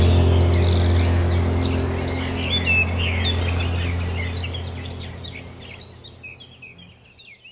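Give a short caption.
Songbirds chirping and twittering over a steady low hum.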